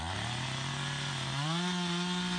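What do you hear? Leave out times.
Husqvarna 555 two-stroke chainsaw limbing a felled red pine.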